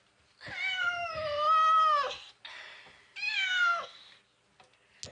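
Stray black cat meowing: a short call at the start, then one long drawn-out meow of nearly two seconds, then a shorter meow falling in pitch. A single sharp click near the end.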